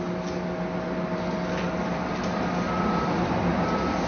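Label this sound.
motor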